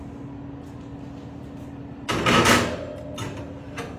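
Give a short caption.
Wall oven door opening with a knock.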